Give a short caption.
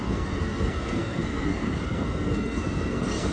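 Amtrak passenger train passing close by.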